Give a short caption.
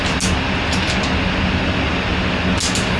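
Glossy black plastic pouch crinkling and rustling as it is worked open by hand and a slabbed card is slid out, in irregular spells of sharp crackle.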